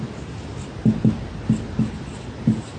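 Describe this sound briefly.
Marker pen writing on a whiteboard: a series of short, low knocks and taps as the strokes press against the board, in a quiet small room.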